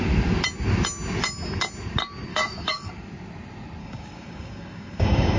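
Hammer tapping a part into the rusty steel leg mounting of a Quivogne cultivator: seven quick metal-on-metal strikes, about three a second, each ringing briefly.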